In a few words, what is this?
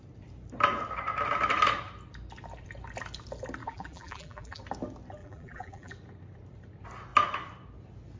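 knife chopping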